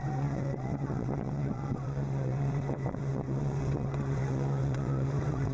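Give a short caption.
Twin outboard motors driving a North River boat at cruising speed: a steady low drone over the rush of wind and water.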